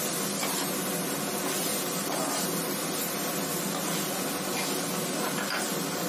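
Vegetables and masala sizzling in hot oil in a kadhai, with a steady hiss, while a spatula stirs them and scrapes against the pan now and then.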